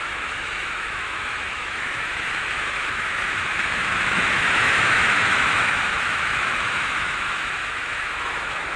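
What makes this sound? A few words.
crowd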